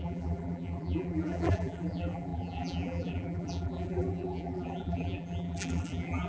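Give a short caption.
Birds chirping over a steady low hum.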